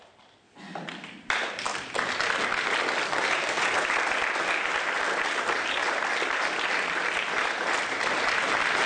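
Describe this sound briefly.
Audience applause.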